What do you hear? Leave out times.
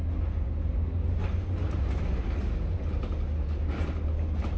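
Volvo B7TL double-decker bus heard from inside the passenger saloon while it drives: its six-cylinder diesel engine gives a steady low rumble.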